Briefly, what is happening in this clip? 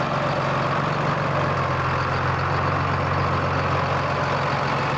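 John Deere 8410 tractor's six-cylinder diesel engine idling steadily.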